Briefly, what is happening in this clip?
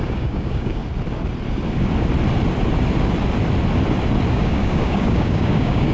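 Honda Giorno 160 scooter's single-cylinder engine running under way.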